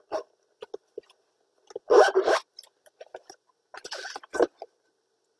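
Hands rummaging and handling objects: a few light clicks and taps, with two short rustling scrapes about two seconds in and about four seconds in.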